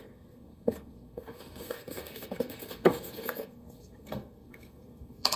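A utensil and fingers scraping and rubbing through dry flour in a plastic mixing bowl, making a well in the dry ingredients, with a few light knocks against the bowl, the sharpest about three seconds in.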